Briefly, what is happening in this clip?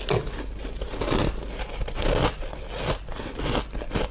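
Close-up crunching and chewing of a block of purple crushed ice, a steady mass of small crackles with a few louder crunches.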